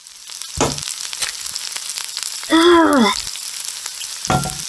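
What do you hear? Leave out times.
Steady sizzling hiss like food frying in hot oil.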